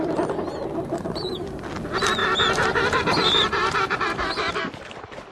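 African penguins braying in a rhythmic run of donkey-like calls. The calls grow louder about one and a half seconds in and stop about four and a half seconds in.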